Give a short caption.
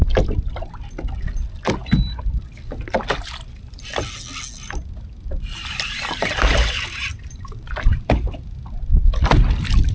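Small waves lapping and slapping against a bass boat's hull in many short, sharp slaps, over a steady low rumble of wind on the microphone.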